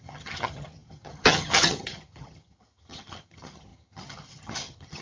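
Doors being opened and closed, handles clicking, with a loud bang about one and a half seconds in, followed by smaller knocks and thuds.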